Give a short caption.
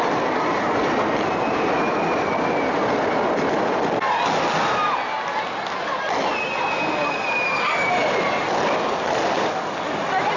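Firework rockets hissing and whooshing along a street in a steady, loud rush.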